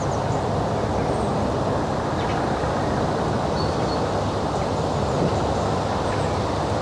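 Steady low outdoor rumble, like distant traffic, with a few faint chirps of small birds and one short high whistle about three and a half seconds in.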